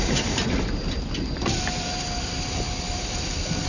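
A car's power window motor running with a steady whine, starting about halfway in, over the low rumble of the car's cabin.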